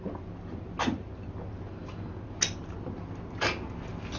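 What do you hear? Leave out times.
Close-up eating sounds: chewing and wet mouth clicks and lip smacks from eating fish pepper soup with starch by hand and licking the fingers. There are about seven sharp smacks.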